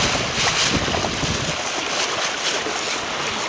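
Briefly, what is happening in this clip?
Water rushing and hissing along the hull and outrigger floats of a kayak under sail.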